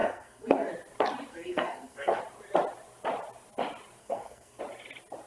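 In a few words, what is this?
footsteps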